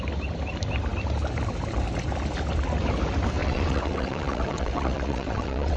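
Meat-and-carrot broth for pilaf boiling hard in a cast-iron kazan over a wood fire: a steady bubbling hiss with many small pops, over a low rumble.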